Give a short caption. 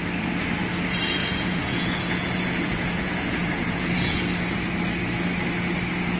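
Metal lathe turning the outside of a bronze split bushing held in a three-jaw chuck: a steady machine hum with brief higher-pitched hisses now and then.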